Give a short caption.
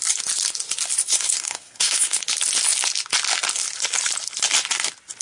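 Plastic wrapper of a trading card pack being torn open and crinkled in gloved hands.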